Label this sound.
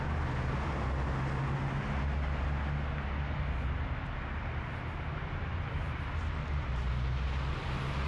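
traffic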